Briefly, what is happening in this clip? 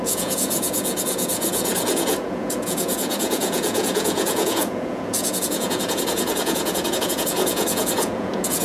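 Stabilo CarbOthello chalk-pastel pencil scratching across pastel paper in quick, continuous hatching strokes. It breaks off for a moment a few times when the pencil lifts.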